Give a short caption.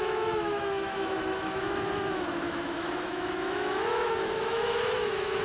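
QAV250 racing quadcopter's brushless motors and propellers whining in flight, heard from on board.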